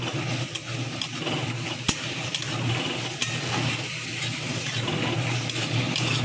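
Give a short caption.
Metal spatula stirring and scraping soya chunks and vegetables around a hot kadai.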